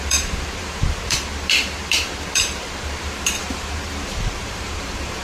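A metal fork clinking against a bowl as it scoops rice and sardines: six sharp clinks over about three and a half seconds, the loudest in the middle.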